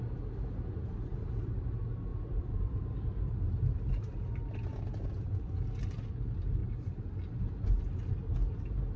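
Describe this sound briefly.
Steady low road and tyre rumble heard from inside the cabin of a moving Tesla Model S. The car is electric, so there is no engine note.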